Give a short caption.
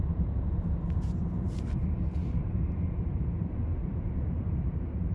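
Road and engine noise heard inside a moving Hyundai Elantra's cabin: a steady low rumble.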